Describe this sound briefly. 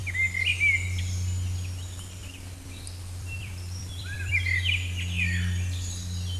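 Small birds chirping and singing, in short repeated calls, through several spliced outdoor clips with two abrupt cuts.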